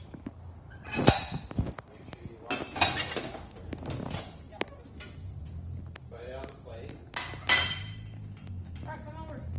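Plates and cutlery clinking and knocking on a kitchen counter, with a few sharp, ringing clinks, amid short bursts of voices.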